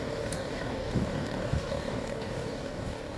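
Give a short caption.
Small DC motor driving a homemade water pump, running with a steady hum.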